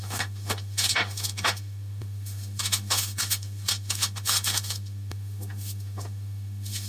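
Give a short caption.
Scattered scrapes, taps and rustles of food preparation on a worktop: a wooden rolling pin on dough and a spatula spreading mashed potato filling over dough on baking paper.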